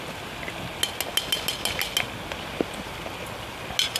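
Light metallic clinks against the billy can on a wood gas stove: a quick run of about eight taps about a second in, then one louder metal knock near the end.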